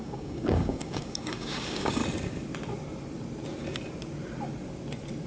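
A sharp click about half a second in, then a few faint clicks and light handling noise of small hard parts being moved.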